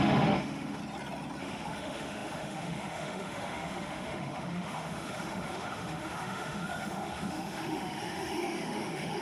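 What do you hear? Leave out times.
Diesel tractor engine running steadily.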